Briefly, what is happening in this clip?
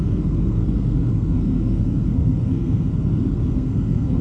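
Airliner cabin noise: the steady low rumble of the jet's engines and airflow heard from inside the passenger cabin, even throughout.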